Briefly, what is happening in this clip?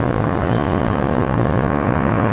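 Low, steady background hiss with no distinct knocks or clicks.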